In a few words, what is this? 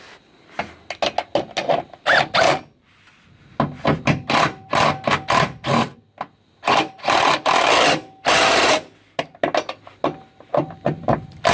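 power tool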